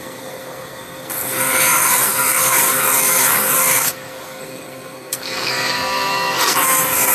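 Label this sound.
rotary tool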